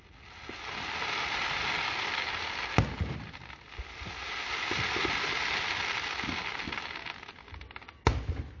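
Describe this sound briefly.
Aerial fireworks shells bursting with sharp bangs.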